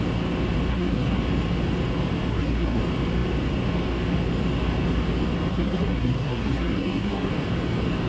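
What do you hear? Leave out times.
SEPTA Market–Frankford Line train standing at a platform with its doors open, its equipment humming steadily under a hiss.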